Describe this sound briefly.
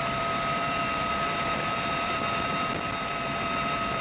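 Military helicopter in flight, heard from inside the cabin.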